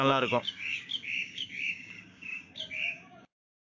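A small bird chirping in a quick series of short notes, about eight in under three seconds, after a brief spoken word. The sound cuts out abruptly near the end.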